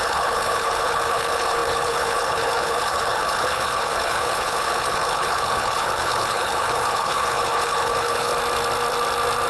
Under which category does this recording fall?
Sound effects > Objects / House appliances